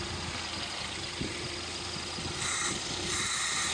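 1930 Ford Model A four-cylinder flathead engine idling warm on a Weber two-barrel downdraft carburettor, then running louder in two surges near the end as the throttle is worked by hand.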